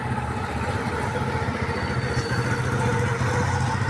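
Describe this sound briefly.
A steady low engine hum, as of a vehicle idling.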